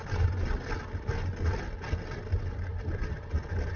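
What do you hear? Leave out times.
Motorcycle engine running at road speed under a steady rush of noise, with gusty low rumble from wind buffeting a helmet-mounted microphone.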